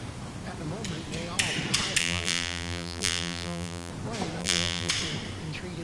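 A hushed, echoing church with faint murmured voices and a scatter of about nine short, sharp clicks and taps between a half and five seconds in.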